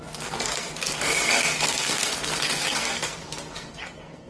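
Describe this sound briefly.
Crinkling of a plastic tortilla chip bag being handled and put aside.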